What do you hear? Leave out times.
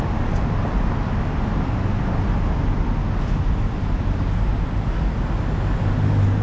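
Steady road traffic noise from a busy city street.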